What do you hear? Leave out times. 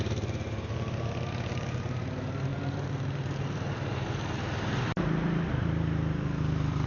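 Motorcycles and a three-wheeled roadster passing one after another through a tight bend, their engines rising in pitch as they accelerate out of the curve, with gear changes. The sound breaks off abruptly several times between passes.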